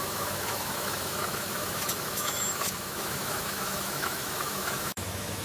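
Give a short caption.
Automated production machinery running on a factory floor: a steady mechanical hum and hiss with a few faint clicks.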